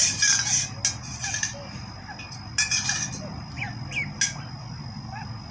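Ducklings peeping softly: a few short, bending peeps through the middle. Several sharp clicks stand out, with a brief rustle at the start.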